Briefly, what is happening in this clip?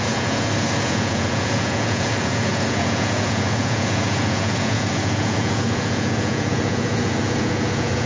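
Ship's engines running with a steady low drone, even throughout.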